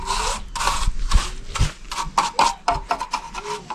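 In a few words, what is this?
trowel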